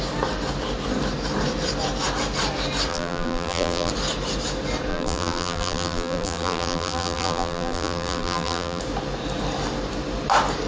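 A kitchen knife slicing raw liver on a plastic cutting board: a run of short, faint scraping strokes of the blade through the meat and against the board. Near the end there is a single sharp knock.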